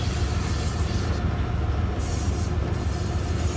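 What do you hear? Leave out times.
Freight train passing close by. The rear section of a 2TE10M two-section diesel locomotive.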